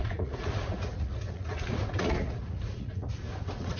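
Large cardboard box being handled: a thump at the start, then rustling and scraping of the cardboard, with one louder burst of handling noise about two seconds in.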